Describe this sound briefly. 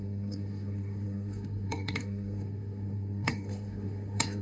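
Metal spoon clinking a few times against a glass bowl while turning fried urad-dal vadas in whipped curd.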